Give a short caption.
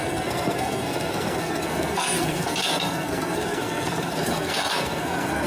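Diesel tractor engines, a Massey Ferguson 385 and a Fiat 640, running steadily at low revs. Four brief sharp noises come over them.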